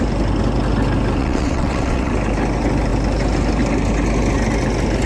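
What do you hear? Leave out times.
JCB JS140 tracked excavator's diesel engine running.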